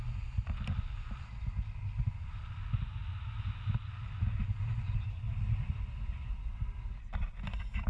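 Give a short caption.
Wind buffeting the microphone: a loud, uneven low rumble that rises and falls in gusts.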